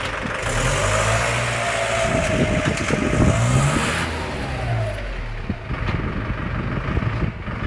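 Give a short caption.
Van engine revving up and easing off as it tries to reverse with a caravan hitched behind.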